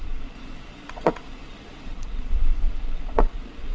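Two short clicks of an online chess board's piece-move sound, about two seconds apart, as one move is answered by another.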